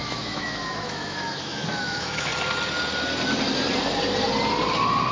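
Police vehicle siren wailing slowly: it falls in pitch and then climbs again, getting louder toward the end, over the running of a heavy vehicle driving past close by.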